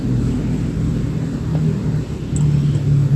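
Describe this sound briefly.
A motor vehicle's engine running close by.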